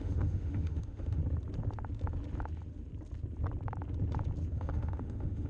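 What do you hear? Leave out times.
Mountain bike ridden fast down a rough dirt singletrack, heard from a camera on the rider: a steady low rumble of wind and tyres with frequent rattles and knocks from the bike over the bumpy trail.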